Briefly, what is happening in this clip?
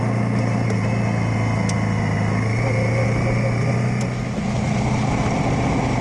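Honda Africa Twin motorcycle riding at road speed, its engine note rising and falling with wind rush on a tank-mounted camera.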